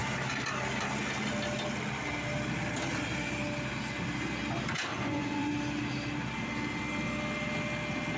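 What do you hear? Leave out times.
Caterpillar E120B hydraulic excavator running steadily while its bucket digs into gravel and wet soil, with scattered sharp clicks and knocks of stones against the bucket.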